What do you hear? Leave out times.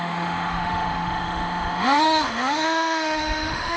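Traxxas T-Maxx monster truck's .21 nitro engine idling steadily.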